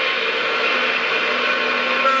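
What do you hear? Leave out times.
Radio-controlled Liebherr 956 model excavator running: a steady mechanical whir from its electric motors and gearing.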